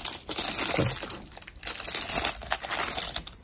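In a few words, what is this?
plastic bag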